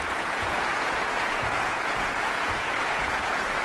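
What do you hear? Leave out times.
Concert-hall audience applauding, a steady, unbroken ovation.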